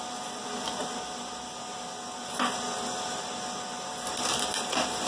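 Hand sewing: soft clicks and rustles of fingers working a needle and thread to tie off a knot in a small piece of stitched fabric, over a faint steady electrical hum. There is a single click about halfway through, and a quicker cluster of small clicks near the end.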